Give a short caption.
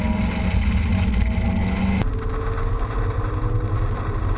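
Car engine pulling hard on a race track, its note climbing under acceleration several times, heard through heavy wind rumble on a microphone mounted outside the driver's door.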